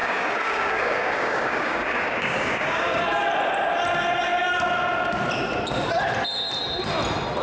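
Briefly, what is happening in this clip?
Game sounds of indoor basketball in a large, echoing gym: the ball bouncing on the wooden floor, short high sneaker squeaks and players' shouts.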